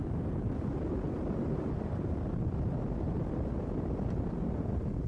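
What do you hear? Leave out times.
A 1995 Johnson 200 hp two-stroke outboard running steadily at planing speed, around 30 mph, mixed with the rush of water along the hull and wind buffeting the microphone.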